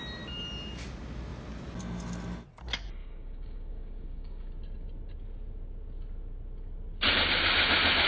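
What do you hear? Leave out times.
Key-duplicating machine's deburring wheel brushing a freshly cut brass key.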